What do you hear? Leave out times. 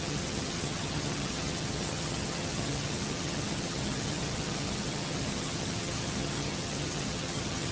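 Steady hiss with a low electrical hum underneath, unchanging throughout: the noise floor of a video with no soundtrack.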